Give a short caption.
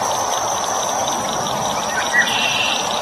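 Wetland ambience: a steady high-pitched insect drone with stretches of fast pulsed insect trills. Scattered short bird chirps and a few brief downward-sweeping calls sound over a continuous soft background hiss.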